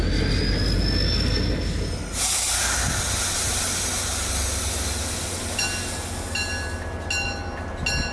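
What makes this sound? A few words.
train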